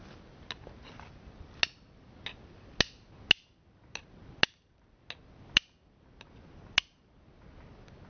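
Large jungle knife chopping minced bamboo rat meat on a bed of bamboo stems and leaves: about a dozen sharp knocks, roughly two a second, as the blade hits through the meat into the wood, stopping shortly before the end.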